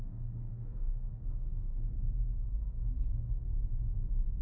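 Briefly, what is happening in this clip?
Road and tyre rumble inside the cabin of a Tesla Model Y, an electric car, driving on city streets.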